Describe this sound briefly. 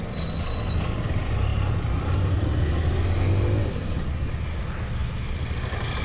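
Motorcycle engine running on the move, the throttle opening and easing off by turns, with wind and road noise over it.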